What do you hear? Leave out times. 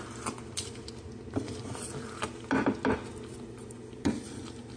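Gravy with pork chops being stirred in a metal pan with a wooden spoon: scattered soft knocks and scrapes of the spoon against the pan over a faint steady hum.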